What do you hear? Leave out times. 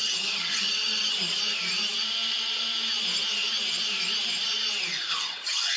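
Brushless motors of a quadcopter spinning with no propellers fitted, giving a high electric whine.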